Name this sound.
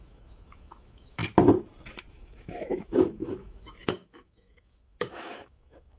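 kitchen utensils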